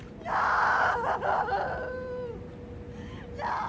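A woman's anguished cry of grief: a harsh scream that breaks into a high wail falling in pitch, then a second, shorter sob near the end.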